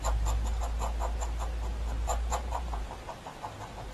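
Dip pen nib scratching on paper in quick short strokes, about four or five a second, as ink is hatched into a drawing. A faint low rumble underlies the first three seconds.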